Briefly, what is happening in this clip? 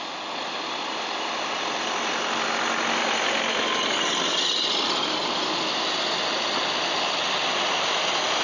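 Diesel lorries driving past on a snowy road, with engines running and tyres on slush.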